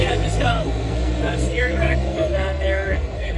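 A man speaking into a close microphone over a steady low rumble from the garage surroundings.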